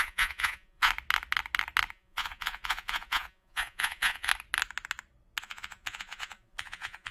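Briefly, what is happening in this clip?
Typing sound test on a QK100 full-size mechanical keyboard with QK1 switches, an FR4 plate and all foams fitted.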